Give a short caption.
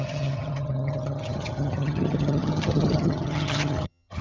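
Small outrigger boat's (bangka) engine running steadily with a low hum, over the wash of water.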